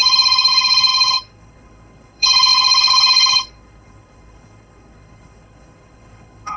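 Smartwatch speaker playing an old-style telephone-bell ringtone: two rapidly pulsing rings about a second long each, a second apart. Near the end a short chime of a few notes starts.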